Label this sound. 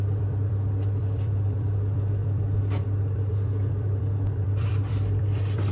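kitchen hum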